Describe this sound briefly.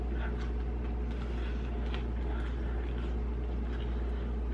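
Steady low hum throughout, with scattered soft clicks and smacks of chewing and of fingers handling food.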